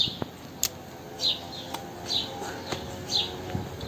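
A small bird chirping over and over: a short falling chirp about once a second, with a few faint clicks in between.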